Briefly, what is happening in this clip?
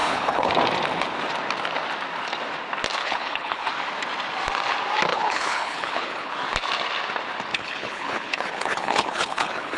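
Ice hockey skates scraping and carving across the ice, with repeated sharp clacks of sticks hitting pucks during passing drills.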